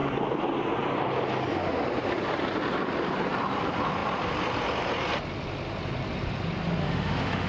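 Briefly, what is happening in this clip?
Pickup plow trucks running while pushing snow with their blades, a steady mix of engine and rushing noise.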